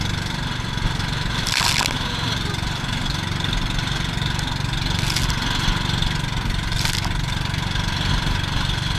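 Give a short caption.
Outrigger boat's motor running steadily at cruising speed, with a few sudden thumps as the boat rides over choppy waves.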